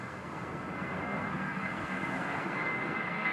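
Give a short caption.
Twin-engine jet airliner climbing out at takeoff thrust, its engine noise growing steadily louder as it passes overhead, with a steady whine above the rush.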